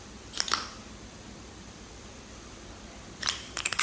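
Light plastic clicks from a small cosmetic gel tube and its applicator being handled: a pair of soft ticks early, then a run of clicks ending in a sharp click as the pink cap is pushed shut onto the tube.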